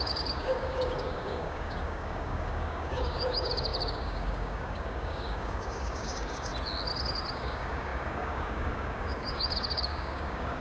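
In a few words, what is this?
bird, locomotive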